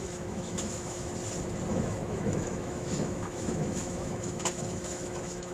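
Running noise inside a JR East E657 series limited express train at speed: a steady rumble with two constant hums and a few sharp clicks.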